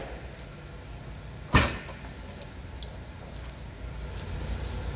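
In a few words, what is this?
car door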